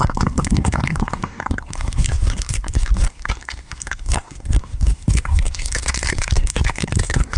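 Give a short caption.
Close-mic ASMR mouth sounds: fast wet clicks and smacks, mixed with hands brushing and thumping quickly around the microphone.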